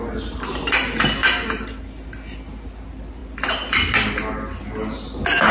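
Metal fork clinking and scraping against a glass bowl while mixing mayonnaise into mashed hard-boiled eggs. The clinks come a few at a time with a quiet gap in the middle, and the loudest come near the end.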